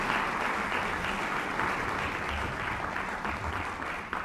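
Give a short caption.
The last notes of a piano die away.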